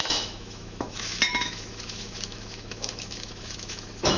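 A few steel hammer blows on nails in a wooden board, then light metallic clinks of loose nails being handled, and a heavier knock near the end.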